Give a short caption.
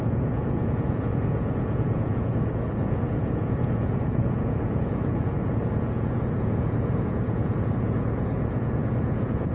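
Steady low drone of a ship's engine running.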